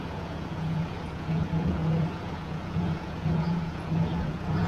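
Ford 600 tractor's four-cylinder engine running at idle after a carburetor swap, with an uneven, pulsing note that swells and drops irregularly.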